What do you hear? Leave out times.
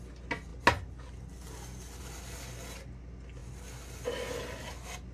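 Cake-decorating tools and containers being handled: scattered light clicks and knocks.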